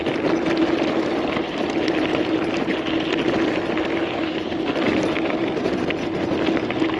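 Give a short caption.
Mountain bike rolling fast over a loose gravel track, heard from a handlebar camera: a loud, steady rush of tyre crunch and wind noise, full of fine gravel clicks.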